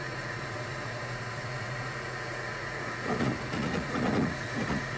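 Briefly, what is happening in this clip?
Dual-extruder 3D printer running a print: steady cooling-fan hum and stepper-motor whine as the head moves.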